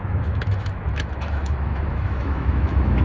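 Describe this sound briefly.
Hand tools and metal fittings clicking, scraping and rattling as an ignition control box is unbolted and a replacement CDI box is fitted, over a low steady rumble.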